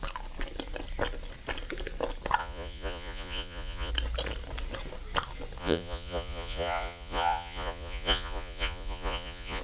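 Close-miked chewing of saucy braised meat: a steady run of sharp, wet mouth clicks and smacks. Near the end, chopsticks clink against a glass sauce bowl.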